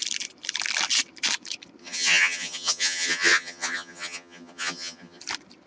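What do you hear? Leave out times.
Foil wrapper of a baseball card pack being torn open and crinkled by hand.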